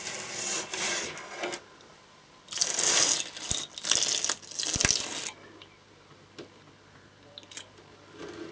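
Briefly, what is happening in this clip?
Plastic vacuum-bag film and release layers crackling and tearing as they are pulled off a freshly vacuum-infused kiteboard. The sound comes in two longer bursts.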